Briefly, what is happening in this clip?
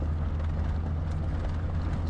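Jeep driving along a dirt trail: a steady low engine and drivetrain drone with tyre and wind noise coming in through the open, doors-off cab.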